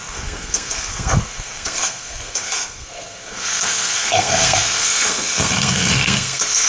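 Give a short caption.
Spatula stirring and scraping in an aluminium kadai as soya chunks fry with chopped mustard greens.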